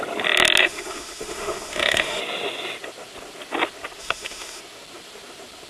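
Bursts of exhaled bubbles from a scuba regulator gurgling past the camera underwater, the loudest in the first second and again about two seconds in. A couple of light clicks follow, over a low steady background.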